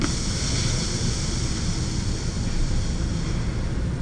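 Steady background room tone: a low rumble and a faint hiss from the microphone, with one faint click just after the start.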